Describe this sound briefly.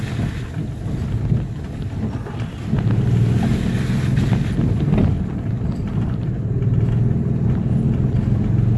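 Cabin noise of a Toyota FJ Cruiser driving a rough gravel forest road: a steady low rumble of engine and tyres, swelling louder a few times, with scattered knocks and rattles over bumps.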